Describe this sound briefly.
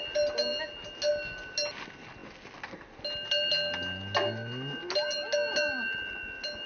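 Bells on livestock clanking and ringing on and off as the animals move.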